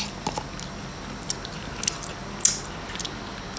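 Someone chewing food close to the microphone: scattered soft mouth clicks, with one sharper click about two and a half seconds in.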